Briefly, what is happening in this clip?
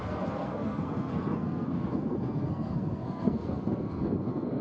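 Airbus A220 twin-jet on short final passing close by, its turbofan engines giving a steady rumble with a thin whine that slowly falls in pitch as it flares for landing.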